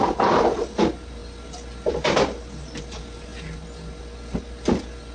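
A short rustle near the start, followed by a few separate soft knocks and clicks spaced out over several seconds.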